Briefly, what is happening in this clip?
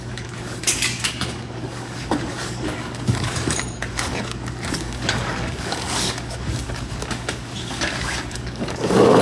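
Firefighters handling their gear on a concrete floor: scattered clicks, rustles and knocks of turnout coats, SCBA harness straps and buckles, over a steady low hum.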